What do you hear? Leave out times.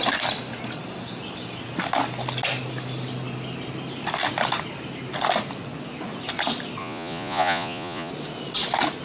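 An alligator's jaws crunching and cracking on prey.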